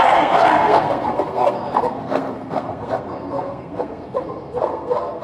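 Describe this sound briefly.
Chimpanzees calling together: many overlapping hoots and cries that fade out gradually.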